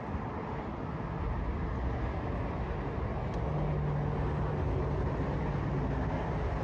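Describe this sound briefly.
Steady rumble of airport and road traffic noise: jet airliners' engines on the airfield mixed with passing cars.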